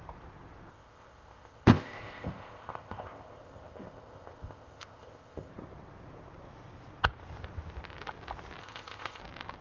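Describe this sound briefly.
Aerial firework shells bursting in the sky as a series of sharp bangs.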